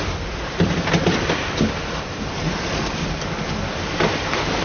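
Hunters shifting inside a wooden box blind: soft clothing rustle and a few light knocks and clicks as the rifle is handled and rested on the window ledge, with the strongest knocks about half a second in and near the end.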